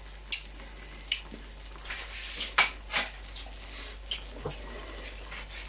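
Butter-based buffalo sauce bubbling in a small saucepan, a faint crackle with a few sharp pops scattered through it.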